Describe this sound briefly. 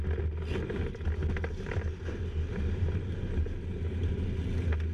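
Racing speedboat's engine running loud, heard from inside the cockpit.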